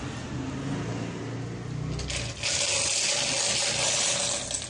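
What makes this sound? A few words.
rattling pieces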